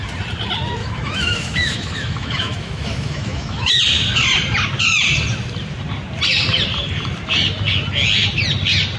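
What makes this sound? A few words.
bird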